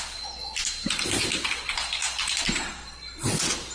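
Computer keyboard typing: a quick run of keystrokes lasting about two seconds, then one louder click near the end.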